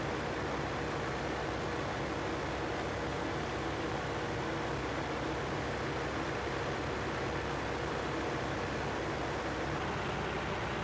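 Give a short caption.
1946 Aeronca Champ's engine and propeller running steadily in flight, heard from inside the cabin.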